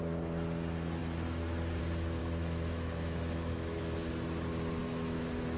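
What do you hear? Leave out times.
Motor of a small aluminium river boat running steadily at cruising speed, a constant engine note with water and wind noise under it.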